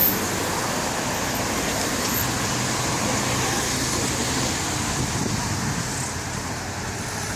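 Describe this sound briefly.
Road traffic with heavy trucks.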